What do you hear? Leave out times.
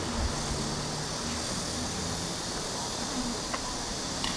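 Street ambience.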